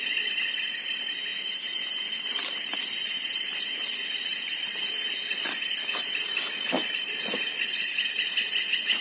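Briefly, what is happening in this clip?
Night chorus of crickets and other insects: a steady high-pitched trilling over a rapid, evenly pulsed chirping.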